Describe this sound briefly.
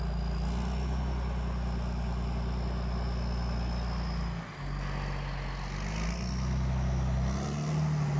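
Motor grader's big turbo diesel engine revving from idle.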